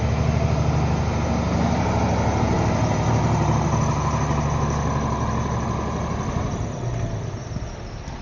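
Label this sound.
truck engine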